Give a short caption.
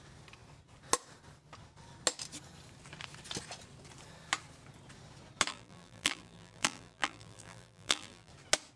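Hammers striking a red-hot steel axe head on an anvil during hand forging.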